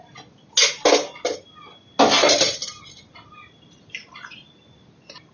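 Steel kitchen utensils clinking and clattering: a few sharp metallic strikes about half a second in, then a louder, longer clatter with a little ringing around the middle.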